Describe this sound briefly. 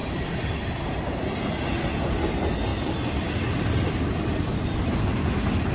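Double-stack intermodal freight cars rolling past at speed: a steady rumble and clatter of steel wheels on rail.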